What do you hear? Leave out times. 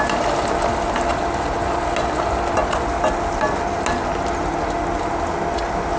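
Spatula stirring tuna and chopped pechay stems in a simmering sauce in a nonstick wok: a soft sizzle.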